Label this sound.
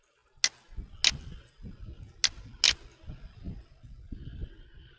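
mouse click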